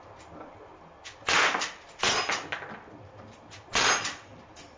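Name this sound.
air gun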